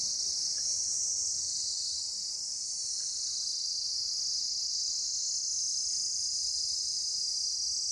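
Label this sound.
insects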